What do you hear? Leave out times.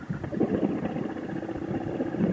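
Motorcycle riding noise through a helmet intercom microphone: uneven wind buffeting over the engine sound.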